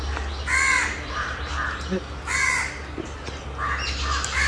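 Crow cawing faintly, a caw about every two seconds.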